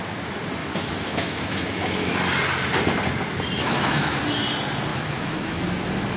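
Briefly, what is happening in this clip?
Steady rumble of a moving vehicle heard from inside it in city traffic.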